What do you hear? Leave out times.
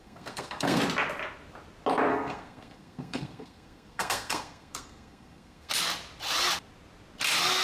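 Cordless drill-driver running in short bursts, backing screws out of a Honda Cub engine's side cover.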